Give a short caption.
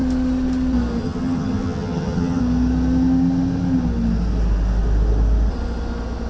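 City bus engine and drivetrain running while the bus is driven, heard from inside the cab: a low rumble with a hum that rises and falls in pitch in steps as the bus speeds up and slows.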